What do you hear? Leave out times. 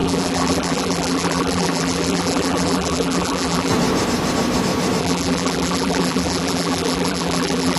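Colored pencil scratching softly on a paper card in rapid, even shading strokes, over a faint steady hum.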